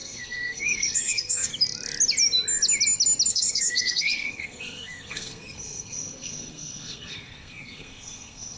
Dartington, Devon, UK - soundcamp2015dartington wren